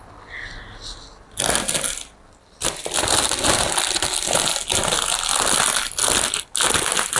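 Clear plastic plant sleeve crinkling as the wrapped potted plant is handled: a short rustle about one and a half seconds in, then almost continuous crinkling from about three seconds in.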